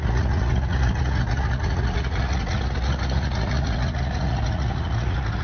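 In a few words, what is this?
car engine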